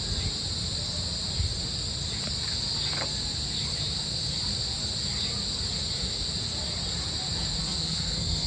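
Evening chorus of insects trilling steadily in high, unbroken bands, over a constant low rumble of outdoor background noise.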